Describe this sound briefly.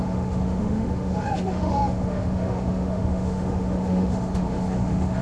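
Airliner engines heard from inside the passenger cabin: a steady, even hum with a strong low drone as the plane lines up on the runway for takeoff.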